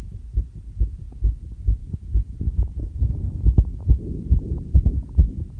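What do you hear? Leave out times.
A fast heartbeat: a quick, even run of low thumps that keeps the same pace throughout.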